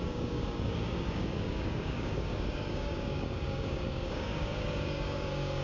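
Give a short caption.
Ducati 1299 Panigale's 1285 cc Superquadro V-twin heard from the rider's seat, pulling hard under load.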